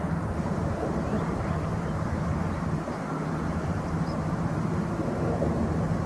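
Steady low background rumble of distant engines, with a constant low hum and no distinct events.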